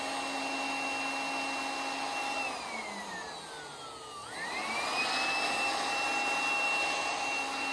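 Handheld electric blower motor running with a steady whine, blowing dust out of an air conditioner's outdoor unit. About two and a half seconds in its whine falls as it slows down, then about four and a half seconds in it spins quickly back up to full speed and runs steady again.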